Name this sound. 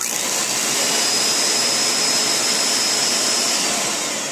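spot cleaner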